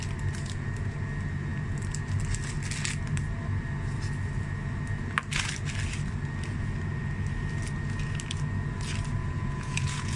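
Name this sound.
paper wrapper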